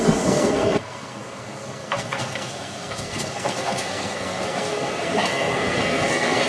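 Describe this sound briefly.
Manx Electric Railway tramcars running on the track.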